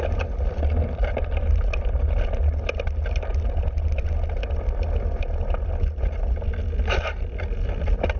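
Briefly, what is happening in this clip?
Wind buffeting the microphone and tyre noise as a cyclocross bike rides over grass and mud, with scattered clicks and knocks of the bike rattling over bumps.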